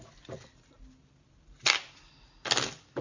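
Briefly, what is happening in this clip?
A deck of oracle cards being handled and shuffled: several short, sharp rustling snaps at uneven intervals.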